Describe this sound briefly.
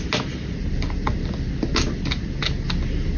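Irregular small plastic and metal clicks and ticks as a wheel is pushed onto the hub of an HPI WR8 Flux RC rally car and its wheel nut is worked on with a small wrench.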